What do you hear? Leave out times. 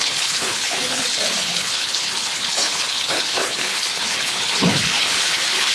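Bacem tofu and tempeh frying in hot oil in a non-stick frying pan: a steady sizzle with scattered taps and scrapes of the spatula as the pieces are moved.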